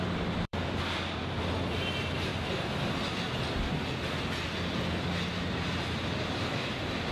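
Steady industrial din of a car assembly line: conveyor and machinery noise with a low hum underneath. The sound drops out for an instant about half a second in.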